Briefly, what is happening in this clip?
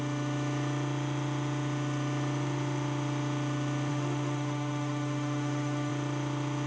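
Thunder Tiger Raptor E550 electric RC helicopter's motor and rotors, heard from a camera on its canopy, running with a loud, steady whine of several constant tones.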